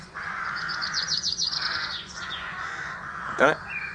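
Birds calling outdoors: a quick run of high chirps about a second in, over steadier, harsher calling.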